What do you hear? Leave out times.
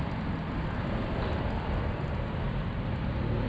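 City street traffic heard from a moving bicycle: motorcycles and cars running alongside and passing, a steady mix of engine hum and road noise.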